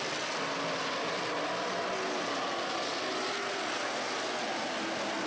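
Several Modified race cars' engines running together as a pack circulates the oval, a loud, steady blend of engine notes wavering in pitch.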